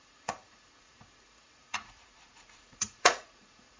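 Four sharp clicks or knocks spread over about three seconds, the last two close together and the last one the loudest.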